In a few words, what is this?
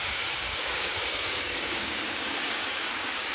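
train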